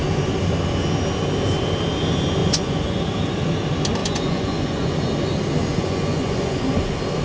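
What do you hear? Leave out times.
Boeing 747 jet engines running steadily, heard from inside the flight deck.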